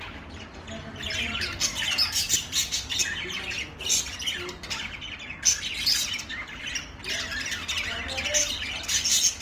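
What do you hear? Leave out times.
A flock of budgerigars chattering and warbling together, many quick chirps and squawks overlapping.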